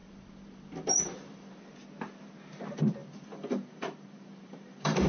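A wooden panelled door being opened, with a latch click and a short high squeak about a second in. Then knocks and footsteps as someone comes through carrying a rucksack, and a louder bump just after five seconds.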